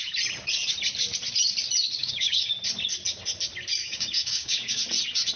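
A flock of budgerigars chattering: many short, high chirps and warbles overlapping without a break, the busy sound of an active, contented aviary flock.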